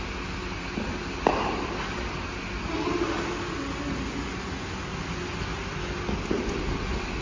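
Steady low background noise with a single sharp knock about a second in and a lighter tick near the end, and faint distant voices in the middle.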